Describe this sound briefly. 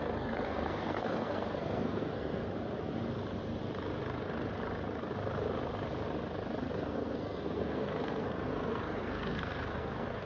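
Los Angeles Fire Department helicopters flying low overhead: loud, steady rotor and turbine-engine noise that swells and eases a little as they circle.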